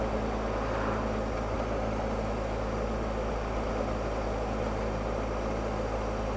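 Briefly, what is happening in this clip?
Triumph Explorer motorcycle's three-cylinder engine running at a steady, unchanging speed while cruising, under a constant rush of wind and road noise.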